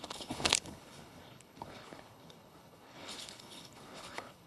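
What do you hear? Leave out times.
Plastic bags rustling and crinkling as camping gear is rummaged through.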